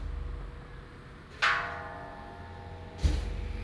聖福宮, Zhongli Dist. - Bells and drums
In the square of the temple, Bells and drums, traffic sound